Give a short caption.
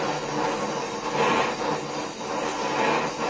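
Flame of a Donmet 132A micro gas welding torch hissing steadily as a steel pipe is welded.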